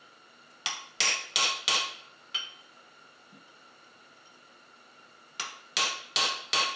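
Ball peen hammer striking a veining chisel held on a mild steel leaf on the anvil, cutting the vein lines. The blows come in two runs: four quick strikes and a lighter tap, then a pause and five more strikes, each ringing briefly.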